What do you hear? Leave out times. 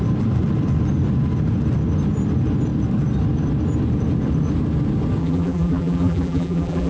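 Cabin noise of a Boeing 777-300 rolling along a wet runway after landing: a steady low rumble of engines and wheels.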